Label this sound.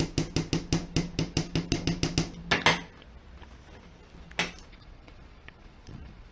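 scissors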